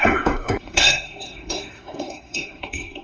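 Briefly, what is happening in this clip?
Dishes and cutlery clinking and knocking.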